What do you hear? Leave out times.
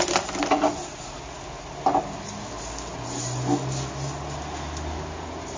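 Flat steel kebab skewers clinking against the metal rim of a charcoal grill as they are turned over the coals.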